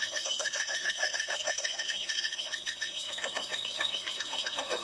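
An 18 mm twist drill in the tailstock of a Warco WM180 lathe cutting into a spinning workpiece. The lathe runs with a fast, even pulse of chatter and a high ringing tone over it, which eases and changes near the end.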